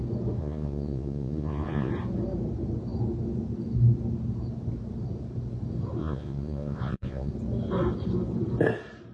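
A steady low mechanical hum, with a few faint short breathy sounds over it.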